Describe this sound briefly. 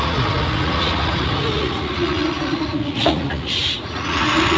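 Güleryüz Cobra GD-272 city bus running, its engine and drivetrain whine rising and falling as it speeds up and slows down over a steady rumble.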